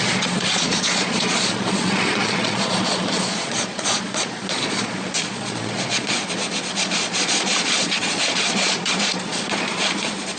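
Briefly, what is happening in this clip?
Colored pencil scratching over sketchbook paper in many short, uneven strokes as an outline is laid in.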